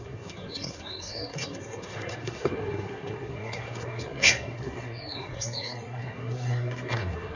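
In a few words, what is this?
birds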